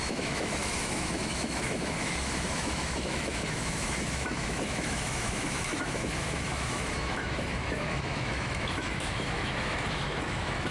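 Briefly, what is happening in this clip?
Yellow diesel track-maintenance rail vehicle with a crane passing along the tracks, its wheels on the rails making a steady noise.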